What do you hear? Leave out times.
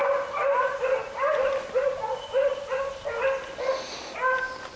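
A pack of beagles baying on a rabbit chase.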